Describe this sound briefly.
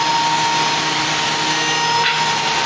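CNC wood-shaping machine's spinning cutter milling a curved wooden leg, chipping away the wood: a steady machining noise with a constant whine running through it.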